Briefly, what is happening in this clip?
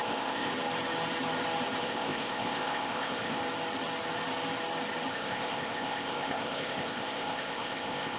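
Electric stand mixer running steadily, its wire whisk beating plain egg whites in a stainless steel bowl on the way to firm peaks for Italian meringue. It is a constant motor whine with several held tones.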